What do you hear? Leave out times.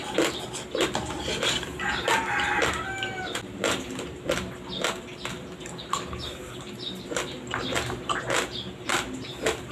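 Raw Dinurado white rice crunched between the teeth while chewing.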